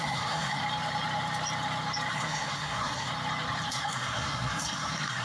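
Kubota compact tractor's diesel engine running steadily while pulling a tine cultivator through the field.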